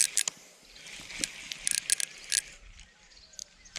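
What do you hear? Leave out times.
Spinning reel and fishing tackle being handled: light clicks and metallic rattles in small clusters, over a low wind rumble on the microphone.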